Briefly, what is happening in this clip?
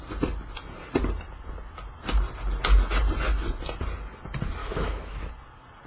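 Cardboard shipping box being handled and opened by hand close to the microphone: an irregular run of scrapes, rustles and knocks of the cardboard, with low bumps underneath.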